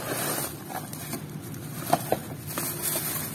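Small cardboard box being handled and opened by hand: faint rustling and scraping, with two sharp little clicks about two seconds in.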